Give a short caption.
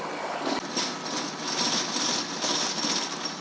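Kubota compact tractor's diesel engine running steadily under load while its PTO-driven King Kutter rotary tiller churns through soil, with irregular clicks and knocks from the tines and clods throughout.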